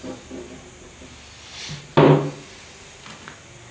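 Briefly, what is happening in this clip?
Hand-tool handling at a workbench: a few faint clicks.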